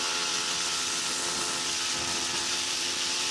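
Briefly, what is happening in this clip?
Bajaj Pulsar 200 NS single-cylinder engine running hard, heard onboard.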